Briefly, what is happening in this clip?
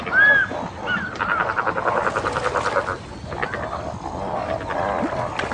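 A flock of waterbirds calling: bursts of rapid, rattling nasal calls.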